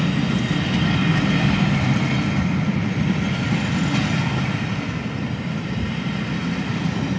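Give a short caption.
A Class 67 diesel locomotive passes close.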